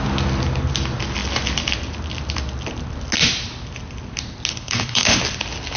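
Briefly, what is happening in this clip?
Deflated plastic bubble wrap crinkling and rustling as it is pulled and cut away from a figure's base.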